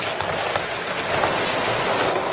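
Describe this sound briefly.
A train rolling along the track: a steady running rumble with occasional wheel clicks.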